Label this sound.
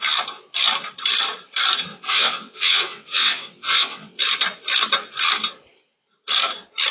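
ratchet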